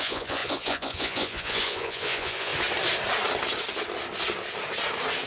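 Husky puppy chewing and tugging a rope toy right against the camera's microphone: loud, dense scratchy rubbing and scraping of fur and rope on the microphone. It stops abruptly about five and a half seconds in.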